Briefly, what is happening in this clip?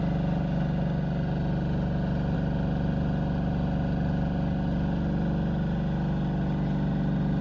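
Kohler diesel engine of a light tower's 4 kVA generator set running steadily while it powers the lamps.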